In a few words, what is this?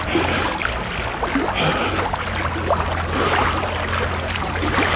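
water splashing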